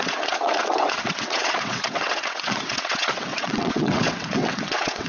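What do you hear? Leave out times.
A bicycle riding over a rough, rutted dirt track: tyres crunching, with frequent clicks, knocks and rattles from the bike, its bags and the bouncing camera boom. Low rumbles of wind on the microphone swell up now and then.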